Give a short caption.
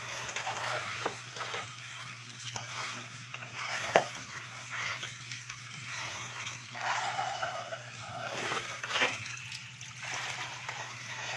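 Shallow water crowded with live stinging catfish, splashing and trickling as the fish thrash and are scooped up in a plastic scoop; irregular sharp splashes over a steady low hum.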